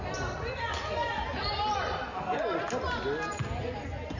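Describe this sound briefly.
Sounds of a girls' basketball game in a gym: players and spectators calling out over one another, with a basketball bouncing on the hardwood court and a few sharp knocks, all echoing in the large hall.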